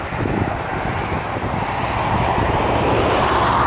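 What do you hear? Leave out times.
Distant engine noise swelling and fading several times.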